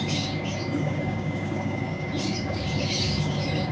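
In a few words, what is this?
bird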